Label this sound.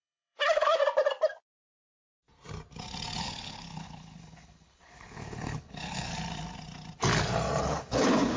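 cricket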